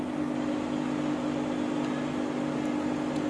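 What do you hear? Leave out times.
Aquarium pump humming steadily.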